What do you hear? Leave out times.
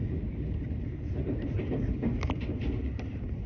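Electric train running slowly on its rails, heard from behind the driver's cab: a steady low rumble with occasional sharp clicks and knocks from the wheels and track.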